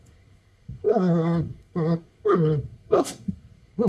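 Puppy barking and whining: four calls in about two and a half seconds, the first long and wavering, the last a short, sharp bark.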